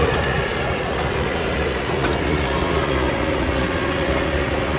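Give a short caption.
Kobelco hydraulic excavator's diesel engine running steadily under load as the machine digs, with a few faint knocks.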